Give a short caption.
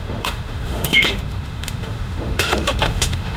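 Fan palm top being peeled by hand to reach the tender heart. The fibrous outer leaf bases give a series of sharp, irregular snaps and cracks over a low rumble.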